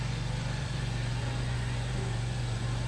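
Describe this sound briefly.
The engine of a Hud-Son Oscar 336 band sawmill running steadily as the saw head travels along the log. The owner says the engine isn't running well, running rough.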